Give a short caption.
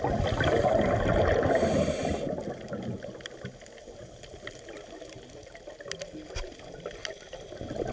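A scuba diver breathing through a regulator underwater.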